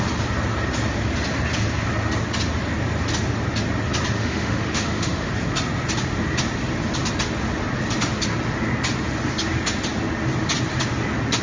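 Steady factory machinery noise: a continuous low hum with frequent, irregular sharp clicks over it.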